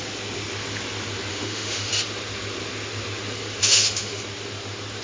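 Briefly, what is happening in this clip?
Thin stamped-metal grill ornament discs clinking against each other as they are handled and lifted from a stack: a few light metal clinks.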